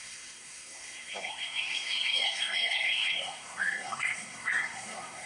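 Forest birds calling: a fast trill of about six notes a second, short rising whistled notes about twice a second, and a few louder sharp calls a little past the middle.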